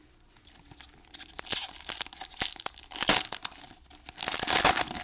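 Cellophane wrapper of a Panini Mosaic football cello pack being torn open: crinkling and tearing that starts about one and a half seconds in and is loudest near the middle and again near the end.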